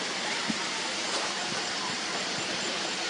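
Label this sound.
ambient noise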